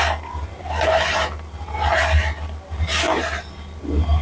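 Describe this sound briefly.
Hand kneading a stiff bhakhari dough of coarse wheat flour, oil and water in a plastic bowl.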